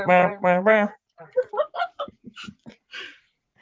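A person's voice singing a held, sliding phrase for about the first second, then short broken bits of voice.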